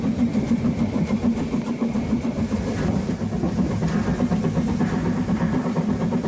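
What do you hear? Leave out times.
Narrow-gauge steam locomotive 99 7245 working hard.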